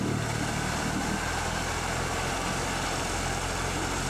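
Outboard motor of a small fishing boat running steadily under way: a low, even drone.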